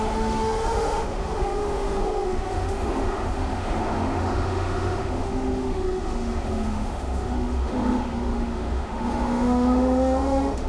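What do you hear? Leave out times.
Mustang race car's engine heard from inside the cabin under hard acceleration: its pitch climbs and drops back at each gear change, several times over.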